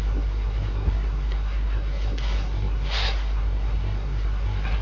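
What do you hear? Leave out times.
Steady low rumble of a legislative chamber's room sound through its microphone feed, with a faint high whine above it and a few soft knocks and shuffles from members moving about.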